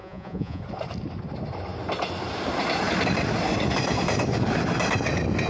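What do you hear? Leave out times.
Diesel railcar on the Hanawa Line passing close by, its wheels clattering over the rail joints along with the running noise of the train.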